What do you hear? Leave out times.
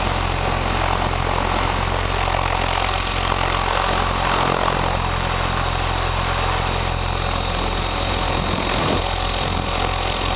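Electric motor and rotor of an Align T-Rex 600 Pro RC helicopter spooling up on the ground.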